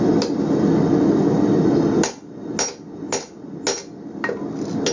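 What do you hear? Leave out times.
Hand hammer striking a spring fuller that pinches a red-hot 24 mm round steel bar on the anvil, in quick runs of ringing blows with short pauses between. Between the runs a steady low rumble swells up and is as loud as the blows.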